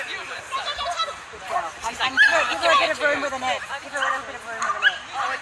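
People's voices talking and calling, with one short, loud sound about two seconds in.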